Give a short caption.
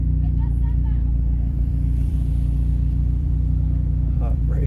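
Steady low drone inside the cabin of a 2001 Saab 9-5 Aero rolling slowly in a low gear, its turbocharged four-cylinder engine and tyres heard from inside the car.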